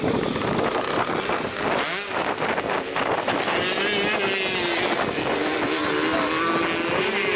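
Wind buffeting the microphone, then a small two-stroke moped-engined cross bike revving up as it pulls away: its engine note climbs about one and a half seconds in and then holds a steady, wavering buzz as it rides off.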